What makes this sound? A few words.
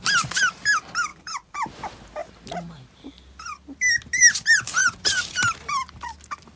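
puppy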